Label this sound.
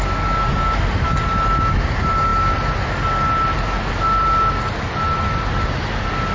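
reversing alarm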